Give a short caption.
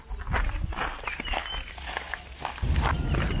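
Footsteps of a person walking, a run of irregular steps and light knocks.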